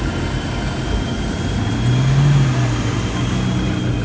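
Engine of an off-road 4x4 SUV running over a low rumble, its note rising and getting louder for a moment about two seconds in.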